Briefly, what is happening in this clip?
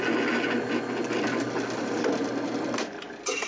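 A drill press is running with its bit boring down into a wooden dowel, the wood grinding against the bit.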